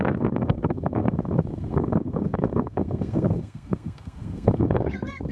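Wind buffeting a phone's microphone: a loud, gusty rumble that rises and falls, dipping briefly about three to four seconds in.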